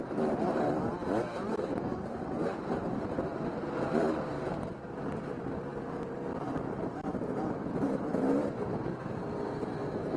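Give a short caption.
KTM dirt bike engine running under way, heard from on the bike.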